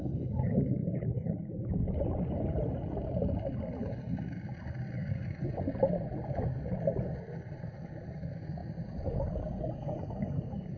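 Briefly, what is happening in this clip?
Underwater wet stick-welding arc burning continuously, a rough, crackling buzz mixed with bubbling as gas escapes from the arc.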